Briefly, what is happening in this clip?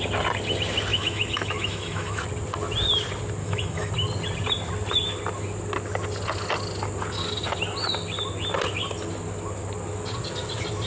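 Bull BL 523 cordless reciprocating saw.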